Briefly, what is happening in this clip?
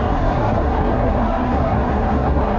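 Steady road and engine noise heard inside a moving vehicle's cabin: an even low rumble with a hiss over it, unchanging throughout.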